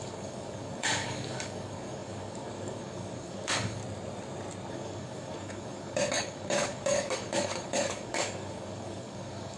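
Kitchen utensils and dishes knocking against a pan as boiled potato pieces are tipped into simmering gravy: two single sharp clicks, then a quick run of about eight clicks and knocks in the second half.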